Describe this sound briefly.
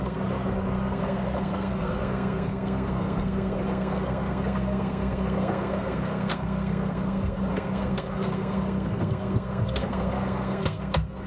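Twin Suzuki 250 four-stroke V6 outboard motors running steadily under way, with water rushing past the hull.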